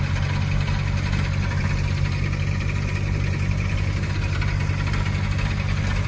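Farm tractor's diesel engine running steadily at idle, heard close from the driver's seat, with an even low throb and no change in revs.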